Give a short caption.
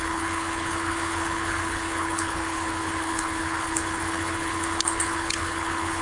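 Steady electrical hum and hiss from the recording setup, with faint computer mouse clicks scattered irregularly, about a dozen in all.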